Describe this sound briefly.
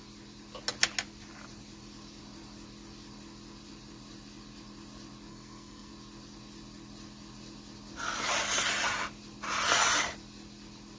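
Small handling sounds of cutting polymer clay with a metal cutter and craft knife on an acrylic tile.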